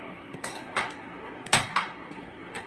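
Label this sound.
gas stove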